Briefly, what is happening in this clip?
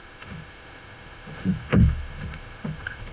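Irregular thumps and knocks on a plastic sit-on-top kayak's hull and fittings as the angler shifts and handles the rod and gear. A few sharper knocks stand out.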